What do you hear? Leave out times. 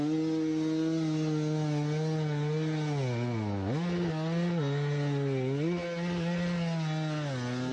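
Enduro dirt bike's single-cylinder engine pulling through a muddy water crossing.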